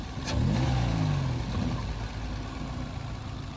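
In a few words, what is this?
car engine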